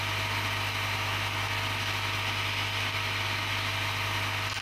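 Aoyue INT852A+ hot air rework station running, its air flow giving a steady hiss over a low hum.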